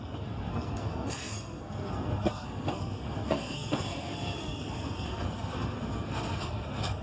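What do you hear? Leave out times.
Double-stack intermodal well cars rolling past: a steady low rumble of steel wheels on rail, broken by scattered sharp clacks as the wheels cross the rail joints.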